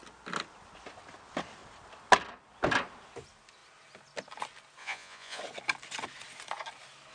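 Footsteps, then a car door being shut: two loud knocks about two and two and a half seconds in, the first the loudest. Lighter clicks and rustling follow as hands rummage in a compartment inside the car.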